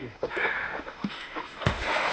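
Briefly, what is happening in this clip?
A loaded aluminium canoe on a portage cart knocking and rattling as it is run down a rock slab.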